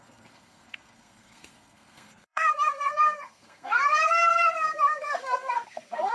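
Calico cat giving three loud, drawn-out meows starting about two and a half seconds in. The middle yowl is the longest and falls in pitch at its end.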